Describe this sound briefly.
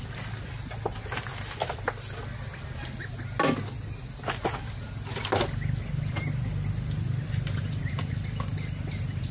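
Scattered sharp knocks and clinks, some in quick pairs, over a steady chorus of insects.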